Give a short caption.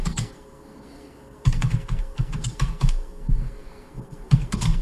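Typing on a computer keyboard.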